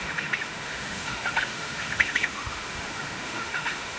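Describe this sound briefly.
A flock of heritage turkeys calling: many short, high calls scattered throughout.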